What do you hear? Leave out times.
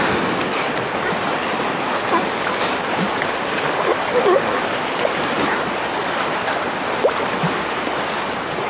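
Choppy sea water lapping and splashing, with wind.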